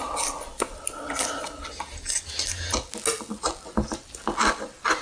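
Scissors snipping through carpet padding, faint, with a handful of short, irregularly spaced cuts.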